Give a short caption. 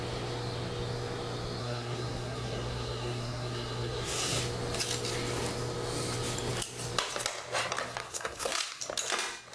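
Irregular clicks, taps and rattles of hard plastic and metal parts being handled and fitted on a printer mechanism, over a steady low electrical hum.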